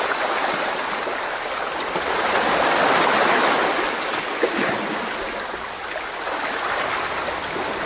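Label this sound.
waves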